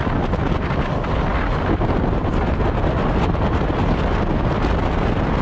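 Wind buffeting the microphone of a bike-mounted GoPro on a road bike riding at speed: a steady rush and rumble that does not let up.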